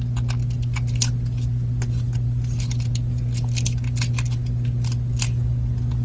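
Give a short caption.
Origami paper crackling and creasing under the fingers as it is folded: a string of faint, crisp crackles.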